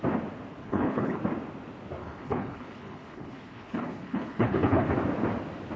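Aerial fireworks shells bursting at a distance: about half a dozen booms, each trailing off in a rolling echo, the loudest one near the end.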